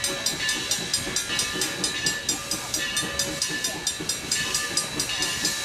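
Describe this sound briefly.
A 1920-built 3 ft narrow-gauge 4-6-0 steam locomotive drifts in slowly with its coaches, clanking and hissing steam as it comes. It grows louder as it nears.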